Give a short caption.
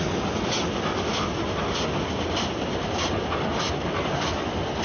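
Archive recording of a Gresley three-cylinder steam locomotive hauling an express at speed.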